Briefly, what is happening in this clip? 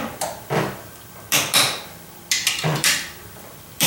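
Ratcheting torque wrench turning propeller hub bolts, clicking in short irregular runs as each bolt is drawn down in turn. The bolts are being brought to an intermediate torque of about 18 newton meters in a star pattern, ahead of the final torque.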